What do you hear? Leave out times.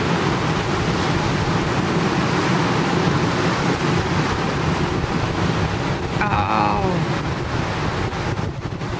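Ocean surf breaking on a sandy beach, a steady wash of noise, with wind buffeting the microphone.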